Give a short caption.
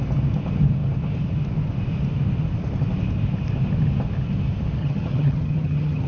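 Cabin noise inside an N700 series Tokaido Shinkansen train running at speed: a steady low rumble with a faint high whine above it.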